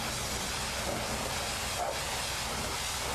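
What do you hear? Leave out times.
High-pressure water spray from a pressure-washer wand rinsing soap off a semi-truck cab: a steady hiss of water on metal over the constant low rumble of a running engine.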